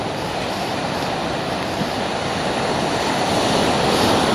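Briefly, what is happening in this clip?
Heavy surf breaking on a beach.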